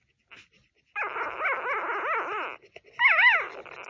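Three-day-old puppy whining: starting about a second in, a run of wavering, warbling cries, then a short, louder, higher cry about three seconds in.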